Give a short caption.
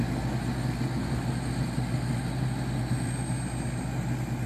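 Tracked rice combine harvester running steadily while it cuts and threshes, a constant engine drone under a dense machinery noise.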